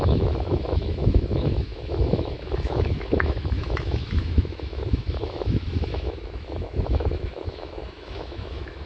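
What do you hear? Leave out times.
Cats crunching dry kibble: many small irregular crunches and ticks over an uneven low wind rumble on the microphone.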